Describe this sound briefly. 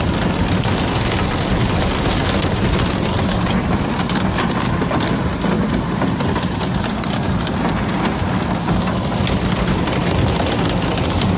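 Heavy rain and hail drumming on a car's roof and windshield, heard from inside the car as a dense patter full of sharp ticks.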